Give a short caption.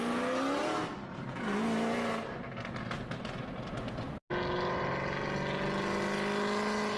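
Cammed, supercharged 2013 Ford Shelby GT500's V8 accelerating hard ahead of a following car.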